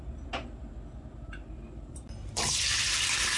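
Chopped onions start sizzling suddenly in hot oil in a nonstick wok about two and a half seconds in, after a quiet stretch with a few faint clicks. The sizzle is a loud, even hiss.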